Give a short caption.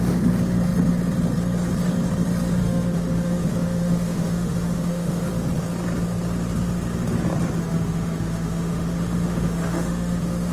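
Snowmobile engine running at a steady, even speed while towing a loaded cargo sled over packed snow.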